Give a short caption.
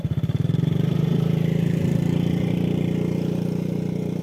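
A small engine running steadily.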